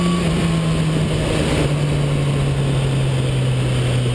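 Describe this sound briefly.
Motorcycle engine running at speed.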